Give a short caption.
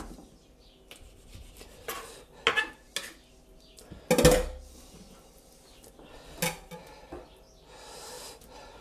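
Knife knocking, tapping and scraping on a wooden chopping board while garfish fillets are trimmed and handled, as scattered short clicks and knocks.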